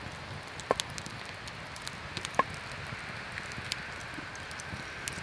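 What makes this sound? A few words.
campfire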